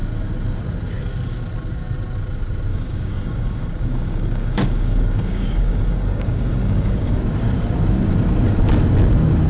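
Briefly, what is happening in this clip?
Car engine and road noise heard from inside the cabin, a steady low rumble that grows louder as the car gathers speed along the street.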